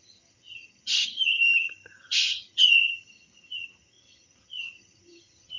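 Small birds chirping in short, falling chirps that repeat every half second or so. The chirps are loudest between about one and three seconds in, then fainter; a faint steady high insect trill runs underneath.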